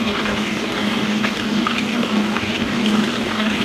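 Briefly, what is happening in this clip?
Steady running water, a stream trickling and splashing.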